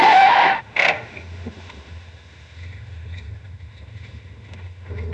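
Car tyres screeching for about a second, cut off sharply, then a brief loud burst of noise. A low steady car engine hum follows, and wind gusting comes up near the end.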